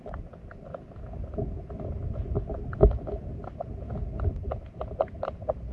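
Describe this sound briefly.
Stream water flowing among rocks, heard underwater.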